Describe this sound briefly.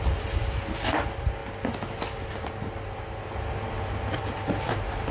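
Packing material of a parcel being handled and opened by hand: quiet scratchy rustling broken by four short, sharp crackles.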